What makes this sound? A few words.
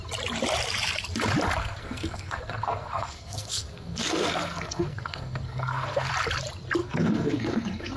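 water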